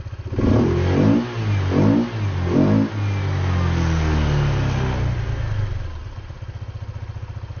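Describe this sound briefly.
Honda ADV 150's single-cylinder scooter engine on its factory exhaust, revved hard from idle: three quick blips, a held rev that drops back to idle.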